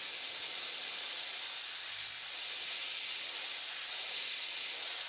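Compressed air hissing steadily from a Prevost blow gun aimed at the foam pad of a free-spinning dual-action polisher, spinning the pad to blow the polish residue out of it. The air cuts off sharply near the end.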